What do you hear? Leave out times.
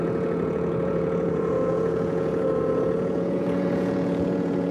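John Deere 3046R compact tractor's three-cylinder diesel engine running steadily under load while its loader bucket pushes snow.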